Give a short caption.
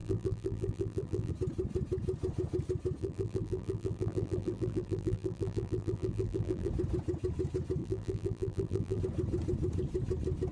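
Outrigger fishing boat's engine running steadily under way, with a rapid, even exhaust beat.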